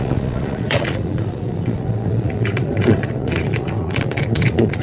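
Scattered light metallic clicks and taps, with a sharper knock about a second in: an aluminium valve cover being handled and seated onto a Toyota 2AZ-FE cylinder head by gloved hands.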